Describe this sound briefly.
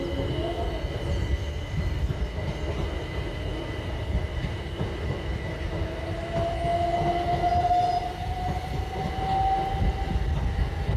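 A Southern Class 377 Electrostar electric train passing over a level crossing, with the rumble of wheels on rail and a motor whine that rises slowly in pitch as it gathers speed.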